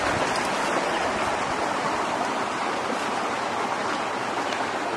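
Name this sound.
ambient noise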